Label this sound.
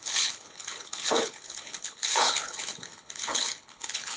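tongs and pan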